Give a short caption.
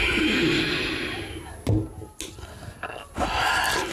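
A woman breathing out hard after a drink.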